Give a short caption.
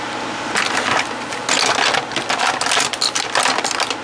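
Handling noise.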